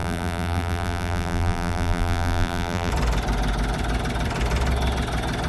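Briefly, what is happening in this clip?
Ford 3600 tractor's engine running steadily at a low idle, a continuous low rumble through its tall exhaust stack.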